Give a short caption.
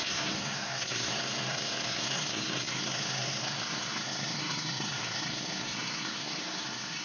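Small engine of a towable mini backhoe running continuously, its pitch stepping up and down as the machine is worked.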